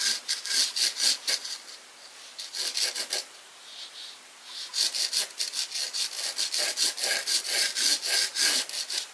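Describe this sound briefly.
Charcoal pencil scratching across a canvas sheet in quick, rapid strokes as a boat outline is sketched, with two short pauses where the pencil lifts off.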